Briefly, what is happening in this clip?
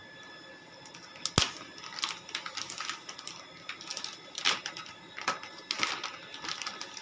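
Handling noise from unpacking: scattered clicks and knocks.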